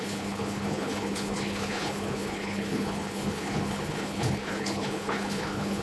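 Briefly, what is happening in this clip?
Kitchen knife cutting raw meat into pieces on a wooden chopping board, with scattered soft taps of the blade on the board.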